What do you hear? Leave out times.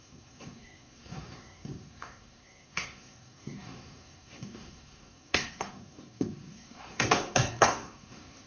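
Irregular sharp clacks and knocks, some coming in quick clusters, from a toddler's plastic toy golf club and toys knocking about.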